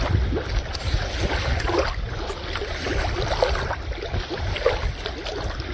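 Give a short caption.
A magnet-fishing rope being pulled in hand over hand through gloved hands makes irregular rustling and scraping sounds, over a steady low rumble of wind on the microphone.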